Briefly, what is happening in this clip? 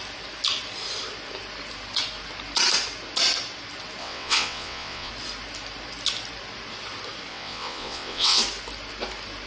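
Close-miked eating by hand: irregular wet smacks, clicks and chewing of a person eating fufu and egusi soup, fingers scooping the thick soup from the bowl and mouth working on each bite.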